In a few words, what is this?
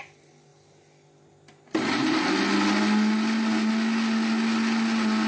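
mixer grinder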